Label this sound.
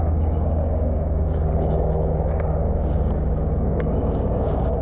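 engine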